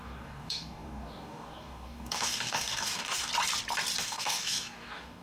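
A metal spoon stirring a thick sauce briskly in a stainless steel bowl, with rapid clinking and scraping against the sides for about two and a half seconds. One sharp clink comes about half a second in.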